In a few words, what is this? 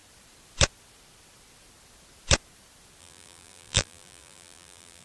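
computer mouse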